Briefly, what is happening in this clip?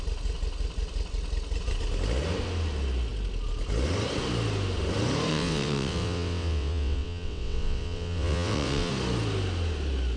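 Rebuilt 2.1-litre Type 4 air-cooled flat-four, with dual Dellorto 40 carburettors and a stainless steel exhaust, running at idle.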